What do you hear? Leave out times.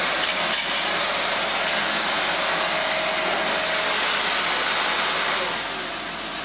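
Handheld leaf blower running steadily with a constant whine, used to blow snow off a car.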